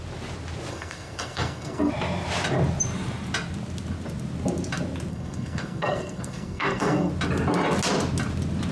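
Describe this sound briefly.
Metal clinking, knocking and rattling on a cast-iron wood-burning stove as it is tended by hand: irregular strikes and scrapes.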